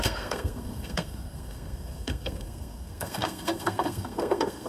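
Scattered light clicks and knocks of things being handled, with a denser run of small clatters in the second half.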